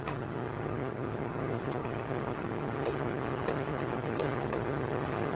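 Small, sharp metal clicks and ticks of screws being unscrewed and handled in the metal drive bay of a Power Mac G5, a few at the start and four more spaced out in the second half, over a steady low hum.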